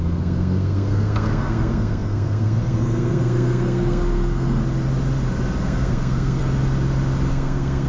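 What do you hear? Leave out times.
12-valve Cummins diesel with compound turbochargers pulling hard at full throttle from a launch, heard from inside the truck's cab.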